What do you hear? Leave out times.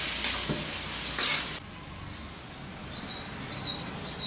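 A metal ladle stirring and scraping a sizzling onion-and-spice masala in a metal pot.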